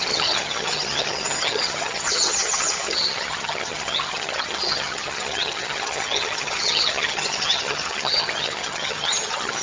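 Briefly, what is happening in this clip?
Steady rush of a small forest stream flowing over rocks, with small birds calling over it in short high chirps and quick trills again and again.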